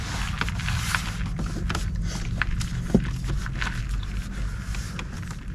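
Rubber door weather stripping being pressed by hand onto the metal flange of a truck's door opening: scattered soft clicks and rustles, one sharper click about two and a half seconds in, over a steady low hum.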